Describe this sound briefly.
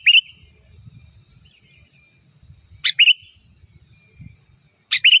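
Sooty-headed bulbul (kutilang) calling loudly in short, sharp notes.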